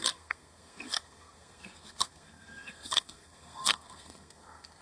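Carving knife slicing wood on a spoon handle: about five short, crisp cuts, roughly one a second.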